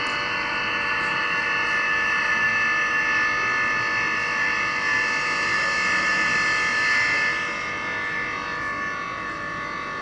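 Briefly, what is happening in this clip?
Small electric pumps of a low-water flushing toilet running with a steady whine of several held tones, over a hiss of spraying water.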